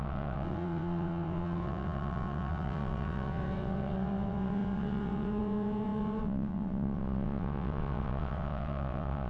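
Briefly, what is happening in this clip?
Race car engine heard from inside the cockpit, running hard at speed: its pitch climbs steadily.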